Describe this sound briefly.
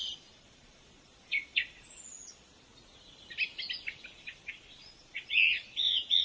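Songbirds singing.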